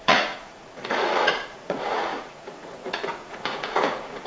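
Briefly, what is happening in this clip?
Stiff clear plastic packaging tray crackling and creaking as a heavy CPU cooler heatsink is pulled out of it.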